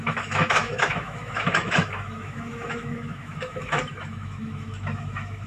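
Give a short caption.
Small Sany hydraulic excavator's diesel engine running steadily while the bucket works the ditch.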